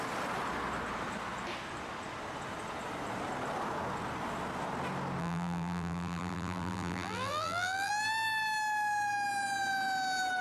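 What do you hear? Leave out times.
Fire truck sirens: a wailing siren tone falls slowly.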